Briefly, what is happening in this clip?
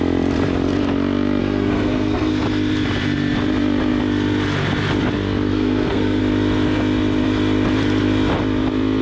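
Motorcycle engine running at steady riding speed, its note shifting a few times with throttle or gear changes, over steady wind noise on the microphone.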